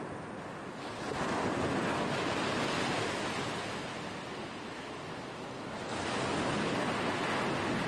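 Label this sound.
ocean waves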